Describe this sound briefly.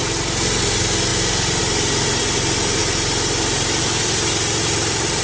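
Homemade band sawmill cutting through a dead spruce log: the engine runs steadily under load while the band blade hisses through the wood.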